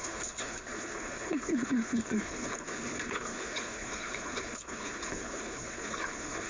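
Eating sounds: a person chewing, with small mouth clicks over a steady hiss, and a short hummed 'mm-mm' about one and a half seconds in.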